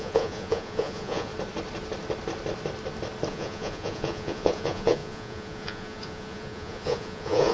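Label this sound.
drawing stick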